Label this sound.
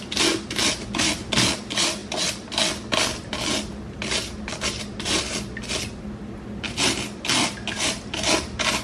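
scrub brush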